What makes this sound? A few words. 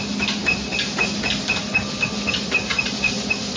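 treadmill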